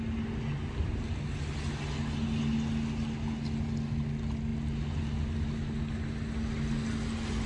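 Steady low drone of a distant boat engine, holding one pitch throughout, over small waves washing on a pebble shore.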